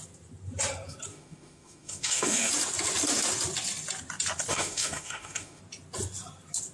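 Scratchy rustling and scraping as a chinchilla scrabbles about in a metal dust-bath tray of fine bathing dust, busiest from about two to five seconds in.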